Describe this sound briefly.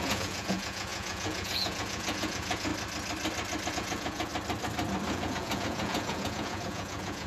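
Tractor diesel engine running steadily as it pulls a potato ridger along the rows, heard from inside the cab with a fast, even clatter.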